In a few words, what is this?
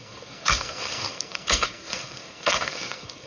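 wood chopping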